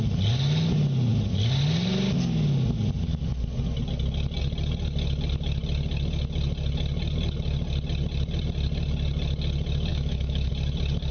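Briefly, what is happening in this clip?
1979 Ford Bronco's V8 heard at its dual exhaust tailpipes, idling.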